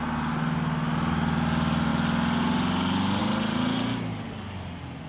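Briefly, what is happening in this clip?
White Freightliner cabover semi tractor pulling away, its diesel engine note climbing steadily in pitch.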